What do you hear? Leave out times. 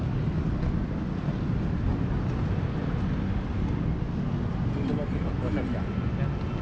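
City street traffic: a steady low rumble of passing cars and motorcycles, with indistinct voices nearby.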